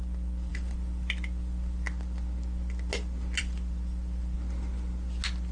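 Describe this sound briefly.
Flush cutters snipping the ends of 20-gauge nickel silver wire: a few short sharp clicks.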